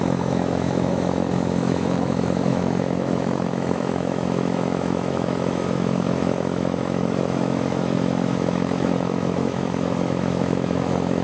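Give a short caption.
Twin PT6A turboprop engines of a Beechcraft Super King Air 200 running on the ground, a steady propeller drone with several fixed tones, as the aircraft begins to taxi away.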